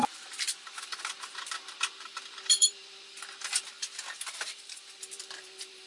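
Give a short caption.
Scattered metal clinks and knocks from a spare wheel and its hold-down being handled and lifted in a car's trunk.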